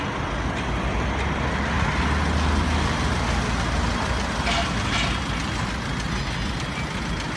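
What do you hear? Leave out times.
Steady road traffic noise from cars and heavier vehicles passing at a city intersection, with a low engine rumble underneath.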